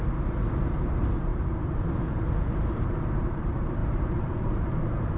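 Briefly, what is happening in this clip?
Steady road noise inside an Infiniti Q50's cabin at highway speed: tyre rumble and engine, even and unchanging.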